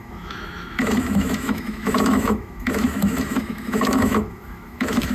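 Nakamichi ZX-7 cassette deck's tape transport clicking into gear with a low motor hum in several short bursts, each one turning only briefly before cutting off. This start-and-stop is the fault the repairer puts down to a dead auto-stop lamp.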